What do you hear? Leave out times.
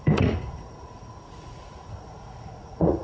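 Wooden marble-run pieces knocking against each other as they are set in place.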